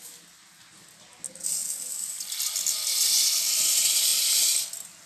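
Rice grains poured in a stream into a pot of water, a steady pouring hiss. It builds from about one and a half seconds in and stops abruptly near the end.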